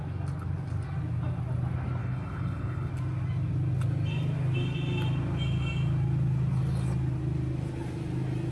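A steady low engine rumble, like a motor vehicle running close by, swelling a little in the middle, with light clinks of a spoon and fork on a plate.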